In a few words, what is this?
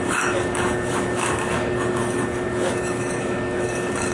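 handling noise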